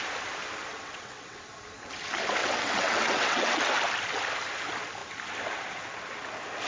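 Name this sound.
ocean waves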